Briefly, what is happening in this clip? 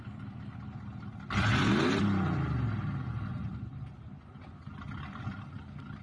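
Car engine idling.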